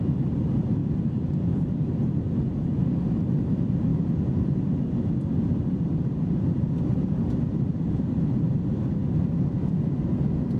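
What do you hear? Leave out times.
Steady cabin noise of an Airbus A321-211 in flight, heard inside the passenger cabin: the low drone of its CFM56 engines and the rush of air over the fuselage, with a faint steady hum on top.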